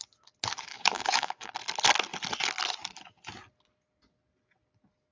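Foil trading-card pack wrapper being torn open and crinkled by hand: a dense crackling for about three seconds, which then stops.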